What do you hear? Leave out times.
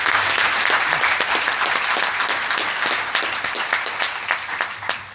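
Audience applauding.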